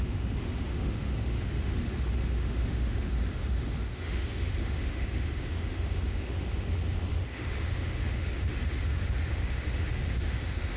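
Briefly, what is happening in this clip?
Outdoor background noise.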